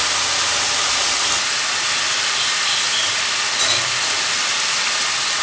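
Garlic murukku (rice-flour dough spirals) deep-frying in hot oil: a steady sizzle of the oil bubbling around the pieces, which are still cooking.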